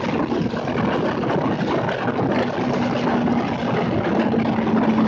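Motorcycle riding along at a steady speed: a constant engine note under a loud, even rush of wind.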